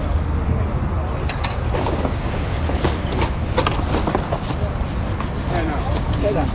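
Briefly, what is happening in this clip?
Outdoor ambience of a busy field: a steady low rumble of wind on the microphone and the chatter of people nearby.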